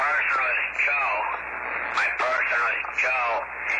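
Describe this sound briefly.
A man's voice coming through a CB radio's speaker on lower sideband: narrow, thin-sounding speech over a steady low hum, as the other station answers after being handed the channel.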